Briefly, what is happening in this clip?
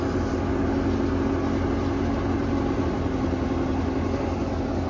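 Wheat threshing machine running steadily.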